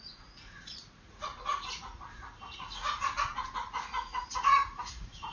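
Chickens clucking in short, repeated calls, growing busier about one and a half seconds in, with a few thin, high chirps mixed in.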